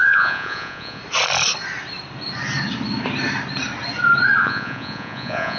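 Animal calls: a short high call that rises, holds briefly and drops, at the start and again about four and a half seconds in, and one harsh, noisy cry about one and a half seconds in, the loudest sound.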